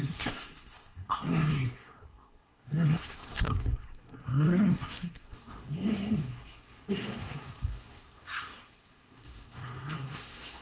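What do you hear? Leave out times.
A dog growling, short growls one after another as it worries at a person's feet and socks.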